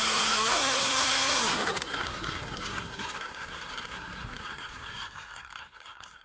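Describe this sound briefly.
Kyosho MP9 nitro buggy's small glow-fuel engine, heard close up, revving up and down.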